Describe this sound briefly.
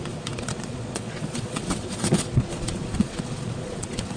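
Irregular small clicks and taps of screws being handled and driven with a hex screwdriver into a model nitro engine's metal starter plate.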